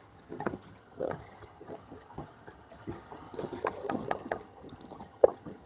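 Irregular knocks and clunks of gear being handled aboard a fishing boat, with one sharp knock near the end.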